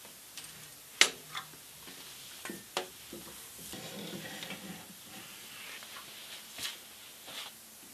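Rubber coolant hose being handled and worked through a car's engine bay: scattered knocks and clicks, the loudest about a second in, and a rustling scrape around four to five seconds in.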